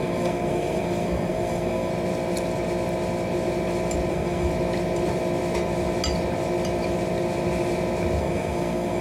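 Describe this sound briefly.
Steady background hum with several fixed tones, under quiet eating sounds: a few light clicks of a plastic fork and mouth.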